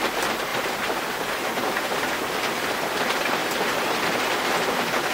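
Rain falling on the body and windows of a 1951 Mercury, heard from inside the cabin: a steady patter with scattered sharper individual drop ticks.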